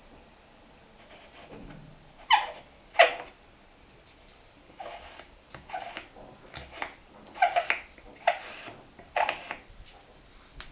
opening the valve of a steam cleaner. the smoothness of the escaping steam sounds fantastic. i really like the soothing quality of it. the sound is velvet and comforting but the steam is scalding and rough. in the second part of the recording the creaking sound of the tarnished thread of the valve.